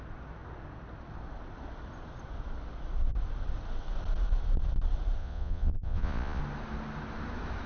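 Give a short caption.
Road traffic on a busy multi-lane street: cars and trucks driving past in a steady rumble.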